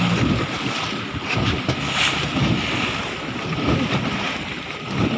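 Water slapping and splashing against a small rescue boat's hull, with wind buffeting the microphone. There are louder splashes about two seconds in and again near the end.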